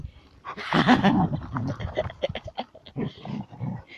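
Border collie vocalizing with one short, rough growling bark about a second in while playing with a ball, followed by a run of quieter short clicks and thumps.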